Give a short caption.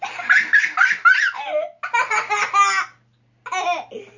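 A boy making wordless coughing and laughing noises in several bursts.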